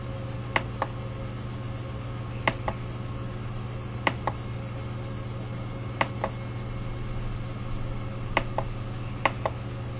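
The push-button rotary knob on an SMC4-4-16A16B CNC controller is pressed six times. Each press gives a sharp click, then a softer release click a fraction of a second later, over a low steady hum.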